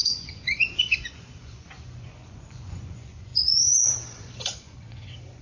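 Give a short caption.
Baby macaque giving high-pitched squealing calls in two bouts.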